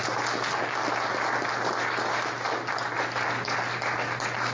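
Audience applauding, many hands clapping steadily, over a steady low hum.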